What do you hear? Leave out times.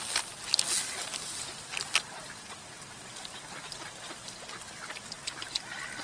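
Mallard ducks and a mute swan on a lakeshore.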